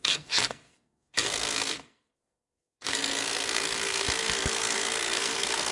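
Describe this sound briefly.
Cordless impact driver driving a screw through a metal bracket into a wooden door jamb, hammering in three runs.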